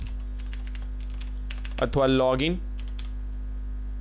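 Typing on a computer keyboard: a quick, irregular run of key clicks that stops a little over three seconds in. A short spoken sound cuts in partway through, over a steady low hum.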